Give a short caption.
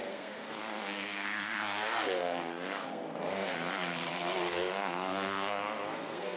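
Racing dirt bike engines revving hard, their pitch swinging up and down over and over as the riders work the throttle and gears.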